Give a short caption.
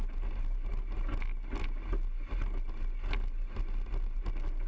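BMW R 1200 GS motorcycle riding along, its flat-twin boxer engine running under a steady rush of road and wind noise, with a few sharp knocks.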